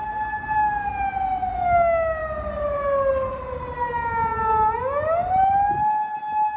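Emergency vehicle siren wailing: it holds a steady pitch, slides slowly down over about four seconds, then sweeps quickly back up near the end and holds again. Low traffic rumble underneath.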